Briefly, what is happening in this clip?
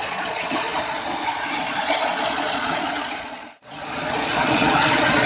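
Peanut sheller machine running, with a steady hum and a dense rattle as peanut pods are fed into its hopper.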